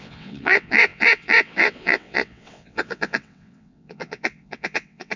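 Mallard duck call blown by a hunter: a series of about seven loud quacks that fade a little, then two runs of quicker, shorter quacks. It is calling to passing mallards to bring them in to the decoys.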